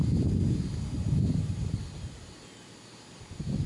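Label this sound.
insect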